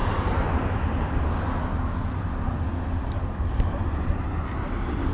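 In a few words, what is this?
excavator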